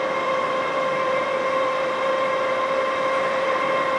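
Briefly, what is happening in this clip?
Class 43 HST diesel power car running as the train pulls away, a steady high whine over the engine and running noise.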